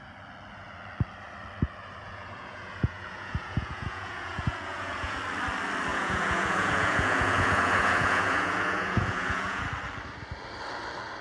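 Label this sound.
drone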